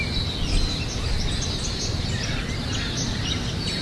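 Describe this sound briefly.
Many small birds chirping and twittering without a break, a dense chorus of short, high calls over a steady low background hum.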